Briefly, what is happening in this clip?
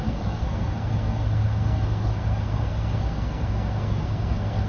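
Steady low hum under a faint even hiss, unchanging throughout.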